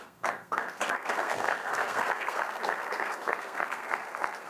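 Audience applauding: a few scattered claps at first, then steady applause from about a second in.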